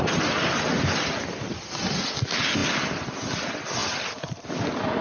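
Burton Floater snowboard carving on groomed snow: the base and edges hiss and scrape through the turns in swells, loudest in a turn about two and a half seconds in.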